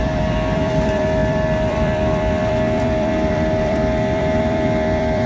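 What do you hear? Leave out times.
Airbus A320-232's IAE V2500 engines at takeoff thrust, heard from inside the cabin: a loud, steady buzz of several held tones over a deep rumble. The buzz is the fan's buzz-saw noise at high power.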